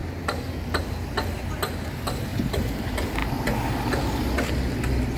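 Footsteps on pavement, evenly paced at about two steps a second, over a low steady rumble.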